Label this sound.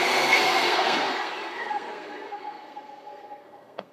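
miter saw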